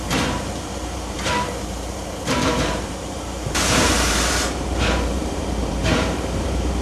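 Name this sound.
steam locomotive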